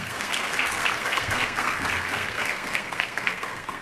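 Audience applauding a speaker's welcome, many hands clapping together, fading out at the end.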